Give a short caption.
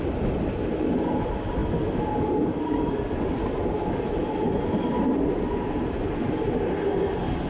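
Le Petit Train Jaune, a metre-gauge electric train, running along the line: a steady rumble of wheels on rail with faint, intermittent high wheel squeals.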